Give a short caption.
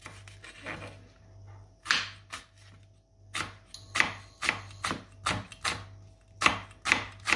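Kitchen knife slicing a red onion on a wooden cutting board, each cut ending in a sharp knock of the blade on the wood.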